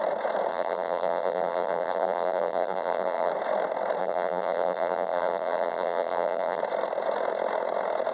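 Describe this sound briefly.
Craftsman 6-inch metal lathe running a gear cutter that mills a tooth space into a steel gear blank, fed slowly by hand through the cross feed. A steady machine running sound.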